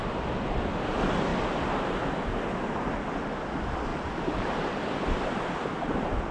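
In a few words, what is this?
ocean surf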